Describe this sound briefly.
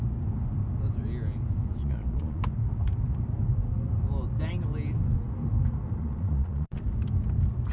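Steady road and engine rumble inside a moving car's cabin, with metal jewelry chains and rings clinking now and then as they are picked through in a wooden jewelry box.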